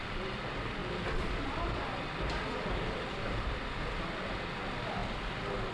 amsterdam, paradiso, foyer
inside the concert club paradiso, at the foyer - the sound of a light box installation and visitors at the performance night I like to watch too Julidans 2010
international city scapes - social ambiences and topographic field recordings